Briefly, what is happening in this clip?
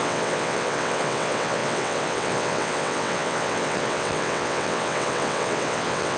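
Running water of a stream: a steady, even rush with no breaks, and faint thin high-pitched tones above it.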